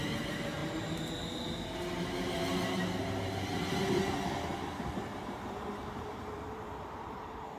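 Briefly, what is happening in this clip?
Class 380 electric multiple unit accelerating away past the platform. Its traction motors give a whine that rises in pitch over the rumble of the wheels, and the sound fades steadily as the train draws off.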